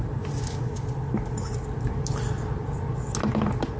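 Small metallic clicks and taps from handling a freshly opened brass Abus EC75 dimple padlock and its lock-picking tools, with a quick cluster of sharper clicks about three and a half seconds in.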